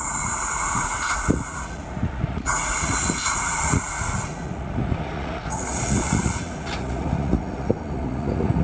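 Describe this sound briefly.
Indian Railways WAG-7 electric locomotive hauling freight wagons past.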